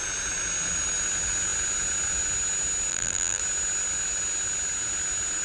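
Small electric rotary grinder with a pink abrasive stone, running at full speed with a steady high-pitched whine while it files down an African grey parrot's beak.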